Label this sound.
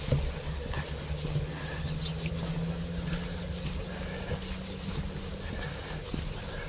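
outdoor ambience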